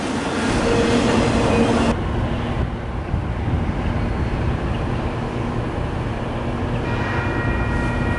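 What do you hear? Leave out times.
Freight locomotive air horn sounding a chord in two long blasts.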